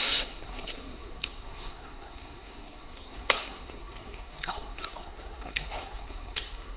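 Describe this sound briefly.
Chewing and biting on a chicken leg piece in gravy, eaten by hand, with irregular sharp mouth clicks and smacks.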